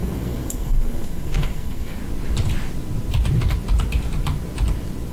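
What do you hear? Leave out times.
Computer keyboard typing.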